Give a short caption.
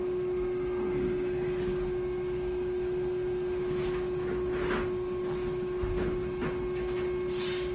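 Sandblast cabinet in use.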